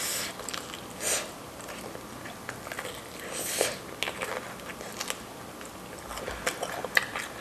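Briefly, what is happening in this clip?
A person biting into and chewing crispy fried chicken, with irregular crunches and sharp clicks at uneven intervals.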